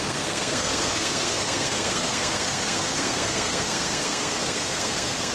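Steady, even hiss of background noise, brightest in the high range, with no distinct knock, tone or other event.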